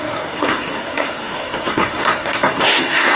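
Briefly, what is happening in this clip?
Small cardboard product box being handled and opened, with short scuffs and rustles of cardboard sliding against cardboard.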